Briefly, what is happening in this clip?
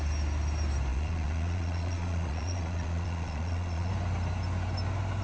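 Heavy diesel engine of earthmoving machinery running steadily under load, its pitch dropping and rising again a few times as it works.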